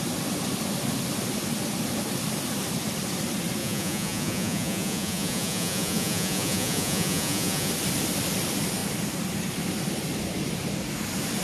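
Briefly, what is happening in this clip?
Fruit bubble-washing line running: aerated water churning steadily in the wash tank, together with the line's conveyor machinery.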